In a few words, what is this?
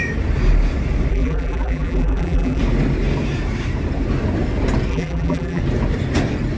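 truck engine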